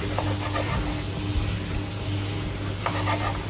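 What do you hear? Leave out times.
A steady low hum under a faint hiss.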